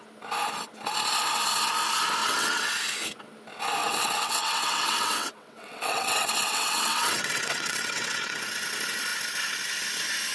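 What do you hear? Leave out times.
A turning tool cutting inside a monkey puzzle wood vase spinning on a wood lathe.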